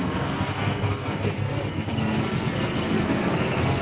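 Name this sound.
road traffic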